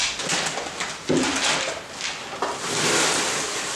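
A small wooden box knocking a few times and being set down on a table with a thud, then wood-wool packing rustling in a cardboard carton as hands rummage through it.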